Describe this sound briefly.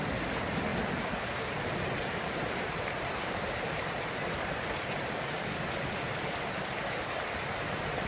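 Steady heavy rain falling, an even unbroken hiss.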